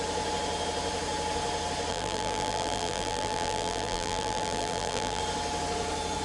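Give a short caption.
Faure FWF10141PS front-loading washing machine on its 800 rpm spin cycle: the drum spinning at speed with a steady whine of several tones.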